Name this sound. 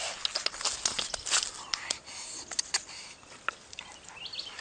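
wok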